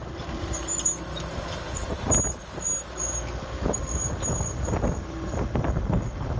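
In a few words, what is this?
bulldozer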